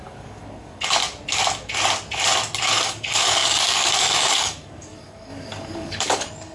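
Small cordless drill worked against the edge of a banner signboard: a series of short trigger bursts, then one longer run of about a second and a half, then a single brief burst near the end.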